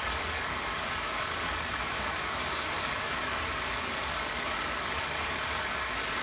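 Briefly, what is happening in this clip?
Volcano fountain firework (Büyük Coşkunlar V-668) burning and spraying sparks: a steady hissing rush with a low rumble underneath, unchanging in level.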